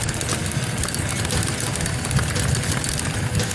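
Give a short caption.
Wind buffeting an action camera's microphone as a mountain bike descends a dirt track, giving a heavy, steady rumble. Over it come the tyres rolling on gravel and many small clicks and rattles from the bike.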